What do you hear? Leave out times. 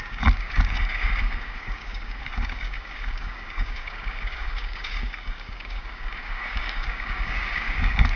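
Wind rushing over a helmet-mounted camera's microphone as a downhill mountain bike descends a rough dirt trail, with frequent knocks and rattles from the bike and tyres over bumps.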